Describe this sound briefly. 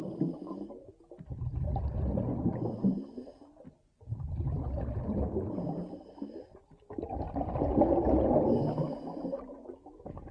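Underwater-style ambient sound.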